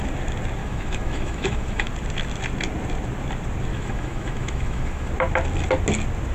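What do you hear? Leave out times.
Hands working at a tied bag to open it.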